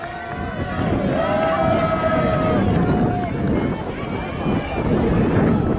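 Spectators shouting encouragement to passing runners, with several long, drawn-out calls in the first few seconds, over wind buffeting the microphone.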